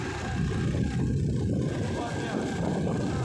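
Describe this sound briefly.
Wind buffeting the microphone with a small motorcycle engine running underneath while riding, a steady rough rumble that goes on without a break.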